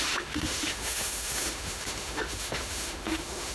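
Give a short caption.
A cardboard gift box being handled as its satin ribbon is pulled off: soft scraping and rustling with several light knocks and taps of the box.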